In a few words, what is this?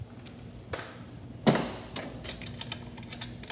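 impact driver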